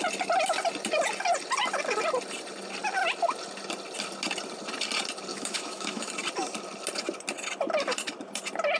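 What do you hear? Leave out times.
A kitchen knife slicing through cooked sausages, the blade knocking irregularly on a wooden cutting board.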